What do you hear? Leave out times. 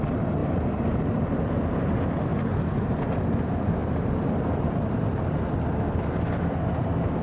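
Steady road and engine noise inside the cabin of a car driving on a motorway.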